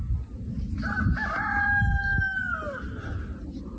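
A rooster crowing once: a single call of about two seconds, held on one pitch and dropping away at the end.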